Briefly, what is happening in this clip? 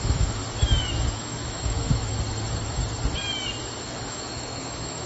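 Insects singing in a steady, high-pitched drone.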